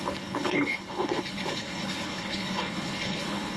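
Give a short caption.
Scattered sharp clicks and light knocks of hands and metal parts at the raw-water pump of a stopped Volvo Penta MD2040 diesel as its impeller is refitted.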